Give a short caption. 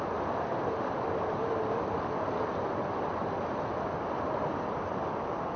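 River water rushing steadily over shallow rapids, an even, unbroken wash of white water.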